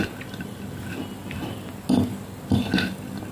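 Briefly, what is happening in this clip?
Two forks tossing a shredded cabbage, onion and tomato salad in a bowl: light crunching and rustling of the raw vegetables.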